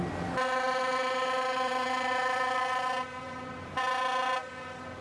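Ship's horns of two different pitches: a deep horn ends about half a second in, then a higher horn sounds one long blast of nearly three seconds followed by one short blast, as passing vessels exchange signals.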